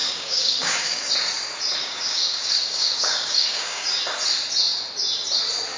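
A small bird chirping rapidly and repeatedly, about three short high chirps a second, with a few faint chalk strokes on a blackboard.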